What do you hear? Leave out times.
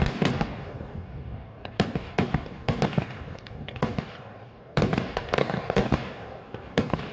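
Fireworks display: sharp bangs and crackling in quick clusters.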